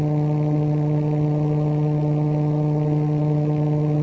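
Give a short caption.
Steady electrical hum with a row of overtones, unchanging throughout.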